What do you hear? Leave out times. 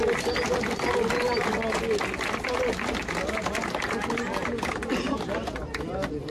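Crowd cheering, shouting and clapping in answer to the host's call: a vote by noise for one of the two MCs in a freestyle rap battle.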